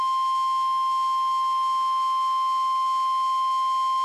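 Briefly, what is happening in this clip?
NOAA Weather Radio 1050 Hz warning alarm tone.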